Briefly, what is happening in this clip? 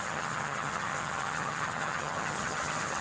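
Engine-driven corn sheller running at a steady speed while it shells unhusked ears, making an even, unbroken machine noise.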